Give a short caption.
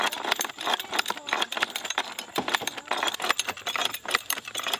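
Ratchet head of a Weston wooden-basket fruit press clicking rapidly and irregularly as its handle is worked back and forth, screwing the press plate down onto crushed apples.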